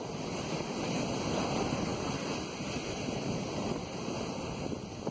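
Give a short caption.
Ocean surf breaking and washing up a sandy beach, a steady rush that swells and ebbs as each wave comes in.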